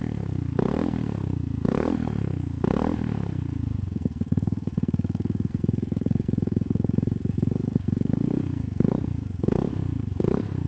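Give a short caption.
Vespa Sprint 150's single-cylinder four-stroke engine through a Shijiro Baby Monster aftermarket exhaust run without its dB-killer insert, idling and blipped on the throttle. Three runs of quick repeated revs, each rising sharply and dropping back to idle, come between stretches of steady idle.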